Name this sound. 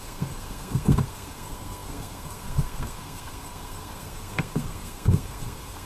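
keyboard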